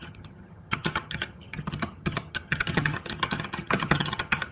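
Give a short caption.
Typing on a computer keyboard: runs of rapid key clicks broken by short pauses.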